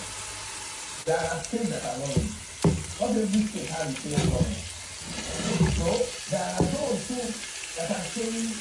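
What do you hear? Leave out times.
Egusi (ground melon seed paste) frying in hot palm oil.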